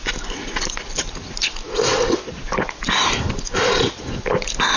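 Close-miked chewing and wet mouth sounds of a person eating, coming in irregular short bursts and clicks.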